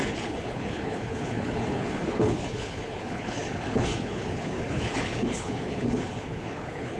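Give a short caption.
Suburban train running along the track, heard from inside its vestibule: a steady rumble of wheels on rail.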